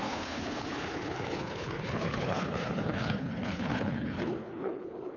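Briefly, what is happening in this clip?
F-16 fighter jet's engine noise as the jet makes a low pass.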